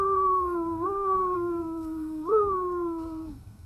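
A person's voice imitating the howling wind, 'whooo-whooo wheee-whooo', as one long held howl. Its pitch jumps up about a second in and again past the middle, sliding down after each jump, and it breaks off shortly before the end.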